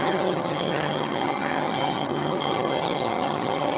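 Domestic cats yowling at each other in a territorial standoff: long, drawn-out yowls that waver and slide up and down in pitch, sometimes two at once. Birds chirp faintly in the background.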